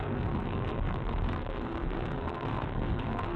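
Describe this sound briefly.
Car engine and tyre noise heard from inside the cabin as the car climbs a steep road, a steady low rumble.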